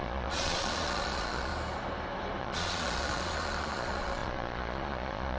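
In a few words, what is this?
train air brake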